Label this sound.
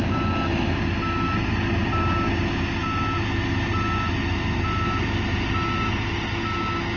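reversing alarm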